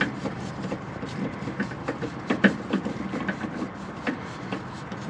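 Hand ratchet with a socket extension clicking at irregular intervals as a suspension bolt is turned out by hand, with a few sharper metallic clicks about two and a half seconds in.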